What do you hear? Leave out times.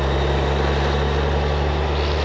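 1984 Peterbilt cabover tractor's diesel engine pulling an empty flatbed trailer, heard from the back of the trailer with road noise.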